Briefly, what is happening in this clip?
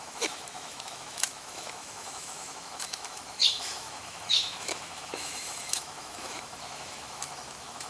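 Peacock pecking at food, its beak making scattered sharp taps, over a steady outdoor background hum.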